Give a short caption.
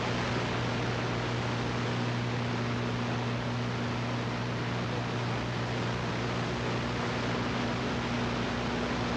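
Steady hiss of VHS tape static with a constant low hum underneath: the empty stretch of tape left where a commercial break was.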